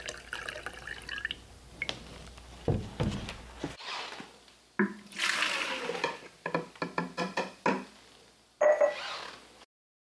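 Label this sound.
liquid pouring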